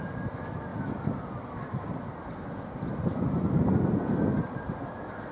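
InterCity 225 train, its Mk4 driving van trailer leading, rolling slowly through the station: a low rumble of wheels on rail with uneven knocks, loudest about three and a half seconds in. A siren wails up and down twice behind it.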